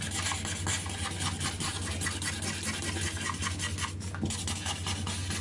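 Felt-tip markers scribbling quickly on paper colouring sheets: a close run of short scratchy strokes over a steady low hum.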